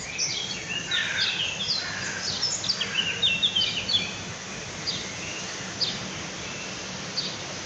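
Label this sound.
birds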